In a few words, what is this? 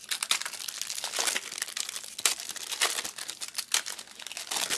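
packaging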